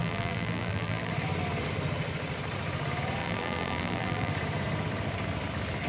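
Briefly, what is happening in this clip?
Autorickshaw's small engine running steadily at low speed, a continuous low rumble.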